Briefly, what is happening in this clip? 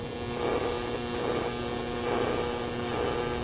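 AC TIG welding arc from a Sanjoe TIG200P AC/DC welder on 2 mm aluminium sheet, at 100 A with 120 Hz AC frequency and 35% cleaning balance.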